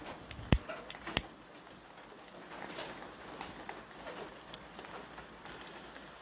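A few sharp clicks in the first second and a half, then faint outdoor background with a bird calling, cooing like a dove.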